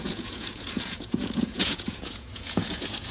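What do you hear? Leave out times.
Sakura Solid Marker, a solid oil-based paint stick, scraping across thin tissue paper in quick writing strokes, the paper crinkling under it, with a few sharp clicks scattered through.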